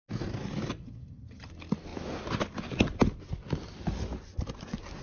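Scissors cutting through the corrugated cardboard wall of a pallet box: irregular crunching snips, with the cardboard scraping and tearing.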